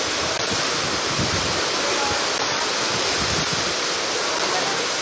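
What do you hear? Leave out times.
Heavy rainstorm with floodwater running along a street: a loud, steady hiss of rain and rushing water.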